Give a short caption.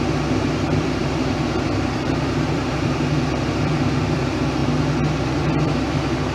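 John Deere 8210 tractor's six-cylinder diesel engine running steadily under load, heard from inside the cab while packing a corn silage pile.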